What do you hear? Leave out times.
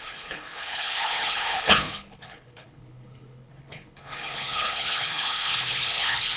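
Cordless electric screwdriver driving the centre screw of a sink's drain grate into the waste fitting.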